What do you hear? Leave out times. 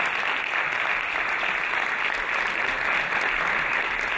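Audience applauding.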